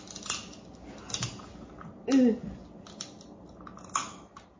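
Lobster being eaten with the fingers, close to the microphone: about five short, sharp crunches and clicks roughly a second apart, with a brief hum about two seconds in.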